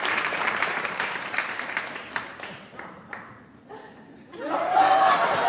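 Theatre audience applause dying away over about three seconds. After a short lull, a voice calls out in sliding, rising and falling tones near the end.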